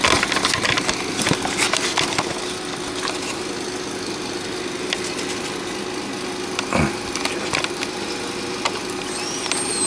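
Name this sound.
hum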